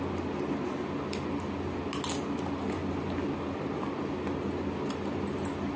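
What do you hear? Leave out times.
Eating by hand: fingers squishing rice mixed with sinki (fermented radish) soup on a steel plate, and chewing, with a few small sharp clicks scattered through, over a steady low hum.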